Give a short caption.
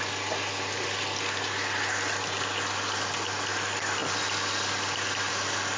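Handheld shower head spraying water through a dog's wet coat and onto the grooming tub, a steady hiss, as conditioner is rinsed out. A steady low hum runs underneath.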